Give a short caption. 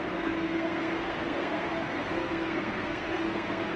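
Inside the carriage of an electric airport express train running on the line.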